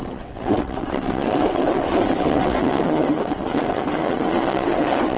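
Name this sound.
snowboard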